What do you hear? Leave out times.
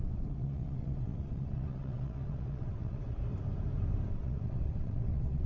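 Car driving along a highway, heard from inside the cabin.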